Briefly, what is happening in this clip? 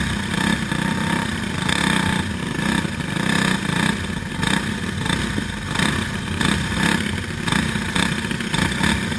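Racing go-kart engine running at speed, heard from the kart itself.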